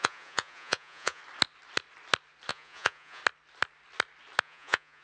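Hand clapping: one person claps close by at a steady three claps a second over the softer applause of an audience. The close clapping stops about four and a half seconds in.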